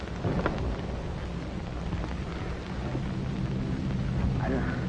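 Background noise of an old optical film soundtrack: a steady hiss with faint crackle over a low hum.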